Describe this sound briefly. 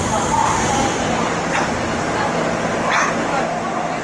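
Seoul Line 2 subway train standing at a station.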